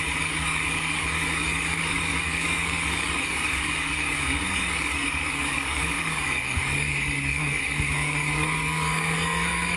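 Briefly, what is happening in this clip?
Formula Renault single-seater's four-cylinder racing engine heard on board at speed. Its pitch climbs steadily and drops back at gear changes.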